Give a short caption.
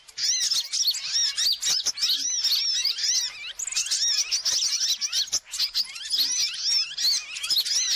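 Bird-lure (pikat) recording of sunbirds calling: a loud, continuous chatter of rapid, high-pitched twittering notes, overlapping without pause.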